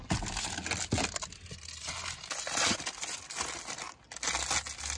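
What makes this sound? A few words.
eating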